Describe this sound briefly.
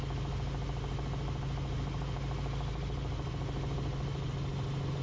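Helicopter engine and rotor running steadily in flight, loud and constant, with a strong low hum.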